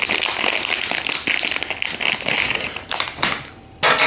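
Packaging crinkling and rustling as it is handled, a dense crackle that dies away about three and a half seconds in. Just after that comes a short ringing clink.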